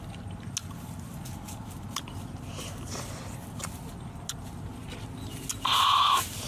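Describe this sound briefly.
Mouth sounds of someone biting and chewing firm, crunchy gooseberries: a scatter of sharp clicks and crunches over a steady low rumble.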